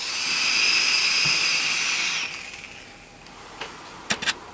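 Draw on a VandyVape Kylin Mini single-coil rebuildable tank atomizer with its airflow partly closed: air hissing through the airflow slots with a high whistle, for about two and a half seconds, then fading. A few small clicks follow near the end.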